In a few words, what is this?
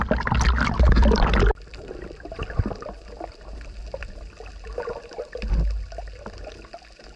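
water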